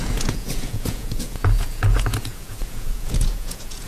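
Small metal parts of a miniature RC portal axle clicking and ticking as they are handled and the outer axle shafts are pulled out of the differential housing: a scatter of light clicks, a few sharper ones about two seconds in.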